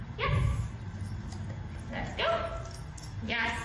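A dog giving three short, high-pitched yips: one near the start, one about two seconds in and one near the end.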